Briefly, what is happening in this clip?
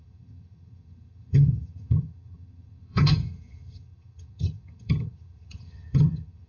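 A hand tool scoring and prying at the thin aluminium top seal of a Seagate BarraCuda Pro 10TB helium hard drive, cutting the seal open along its edge.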